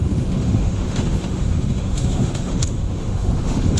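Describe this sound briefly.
Mountain bike riding over a dirt trail: a steady rumble of tyres and wind on the microphone, with the bike clattering and rattling over bumps in several bursts.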